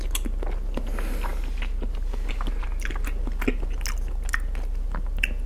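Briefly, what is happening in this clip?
Close-miked chewing of raw salmon sashimi: wet, sticky mouth sounds with many small smacks and clicks as each slice is bitten and chewed.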